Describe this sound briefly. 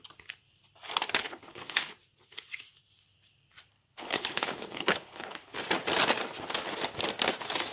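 Large paper instruction leaflet being handled and folded, rustling and crinkling in scattered bursts.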